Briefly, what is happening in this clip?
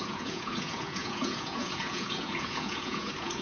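A tap running steadily into a bathroom sink.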